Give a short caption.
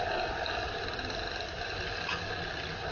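Riding a bicycle: wind rumbling on the microphone over steady tyre noise, with the bike's drivetrain ticking and rattling throughout.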